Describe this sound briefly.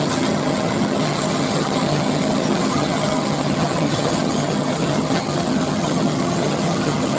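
Freight train's cars rolling past close by, a string of tank cars and covered hoppers: a steady, loud rumble and clatter of steel wheels on the rails.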